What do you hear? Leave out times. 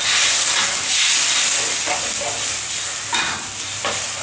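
Water poured into a hot wok of frying tomato-and-potato sambal sets off a hissing sizzle, which fades as the sauce simmers. A metal ladle stirs and scrapes against the wok, with scattered clinks.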